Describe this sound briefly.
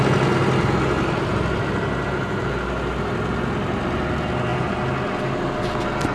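Clausing Model 2274 20-inch variable-speed drill press running.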